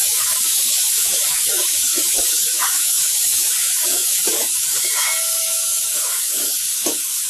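Chopped tomatoes sizzling in hot oil with fried onions in a non-stick kadai, a steady hiss broken by short scrapes of a spatula stirring them against the pan.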